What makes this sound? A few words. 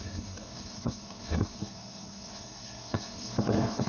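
footsteps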